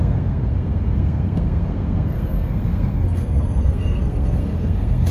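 Steady low rumble of road traffic, with faint high squeaks in the second half and a short hiss near the end.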